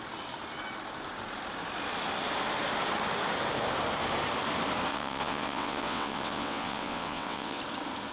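A vehicle passing by on a road: tyre and engine noise swelling to a peak midway, then fading away.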